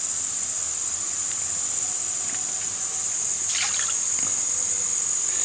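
Steady high-pitched chorus of insects, with one brief faint rustle about four seconds in.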